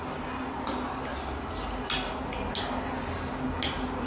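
Mouth sounds of eating: about five short, sharp lip smacks and licks, including fingers being licked clean of chili seasoning, over a faint steady low hum.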